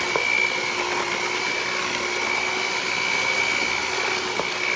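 Electric hand mixer running steadily, its beaters whirring through a thick batter of creamed butter, sugar and eggs, with a steady high whine from the motor. A couple of faint ticks come from the beaters touching the bowl.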